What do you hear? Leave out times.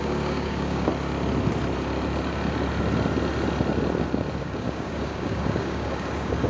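Motorcycle engine running while riding along at steady speed.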